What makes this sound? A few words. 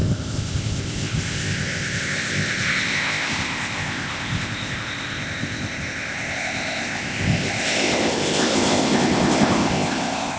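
ocean surf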